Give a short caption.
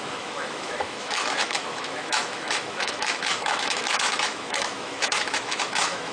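Rubik's cube being turned by hand: quick runs of plastic clicks and clacks as the layers snap round.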